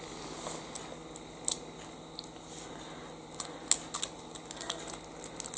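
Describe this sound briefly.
Foil wrapper of a Kinder Surprise chocolate egg crinkling in scattered small crackles as it is peeled off by hand.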